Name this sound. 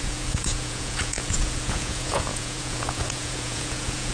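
fountain pen filler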